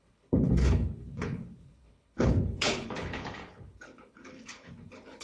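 Two heavy thuds about two seconds apart, each fading over a second, followed by a run of lighter knocks and clicks.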